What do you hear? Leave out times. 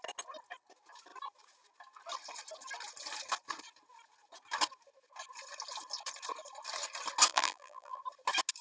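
Dishes being washed at a stainless steel sink.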